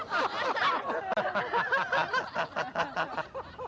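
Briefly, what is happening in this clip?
A crowd of men and women laughing loudly together, many voices overlapping.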